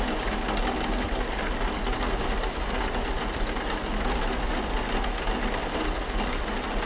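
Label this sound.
rain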